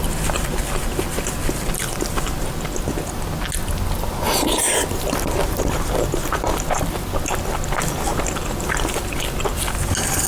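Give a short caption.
Close-up chewing and wet smacking of a mouthful of spicy braised kimchi with pork and glass noodles, with scattered small clicks and bites.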